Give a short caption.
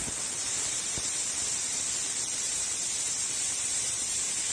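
Hawkins pressure cooker whistling: steam hissing out under the lifted weight valve, a loud high hiss in two long releases with a short silent break between them. These are the two whistles that tell the pulao rice inside has reached pressure and is cooked.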